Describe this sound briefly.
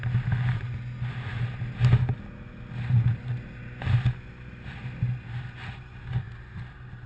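Ski-Doo Summit 800 two-stroke snowmobile engine running at high revs while ploughing through deep powder.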